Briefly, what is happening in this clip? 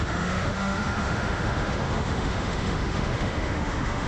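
Rotax Max Senior kart's 125 cc single-cylinder two-stroke engine running hard on track.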